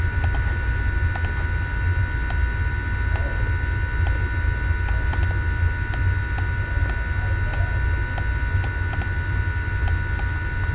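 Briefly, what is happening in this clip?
Light, irregular clicking of computer input while lines and labels are drawn on screen, over a steady low electrical hum and a faint high whine.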